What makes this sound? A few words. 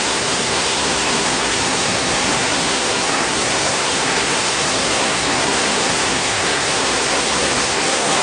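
waterfall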